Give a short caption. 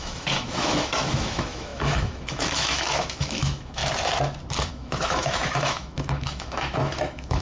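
Crinkling, rustling and tearing of hockey card packs and their cardboard box as the box is opened, the packs pulled out and torn open. The sounds come in irregular bursts with sharp clicks and taps of handling.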